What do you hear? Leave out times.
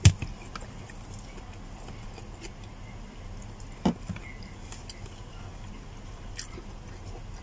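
A person eating by hand, faint chewing and biting, with scattered small clicks.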